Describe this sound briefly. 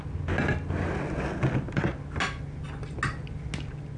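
Ceramic plates and cutlery clinking and knocking as plates are lifted and shifted around on a table.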